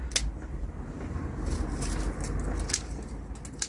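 Bypass secateurs snipping dry, woody hardy fuchsia stems: several sharp clicks spread through the time, a cluster of them near the end, with twigs rustling over a low steady rumble.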